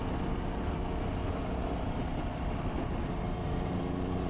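Royal Enfield Himalayan 450's single-cylinder engine running steadily at cruising speed, heard from the rider's position, with a constant low rush of wind and road noise.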